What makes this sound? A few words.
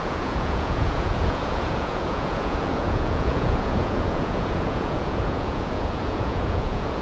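ocean surf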